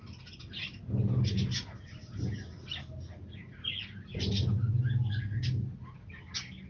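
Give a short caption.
A flock of budgerigars chirping and warbling, many short, high calls overlapping throughout.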